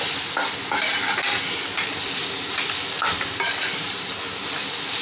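A spatula stirring paneer gravy in a nonstick pan, with irregular scrapes and knocks against the pan over a steady sizzle. The strokes die away about two-thirds of the way through, leaving the sizzle.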